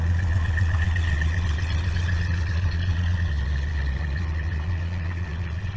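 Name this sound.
car engine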